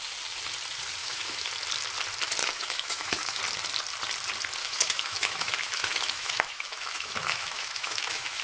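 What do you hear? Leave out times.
Salo and sliced potatoes frying in a hot skillet: a steady sizzling hiss of fat, with scattered sharper crackles and clicks.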